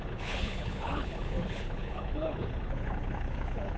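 A truck engine idling steadily, with a short hiss of released air about half a second in, under scattered background voices.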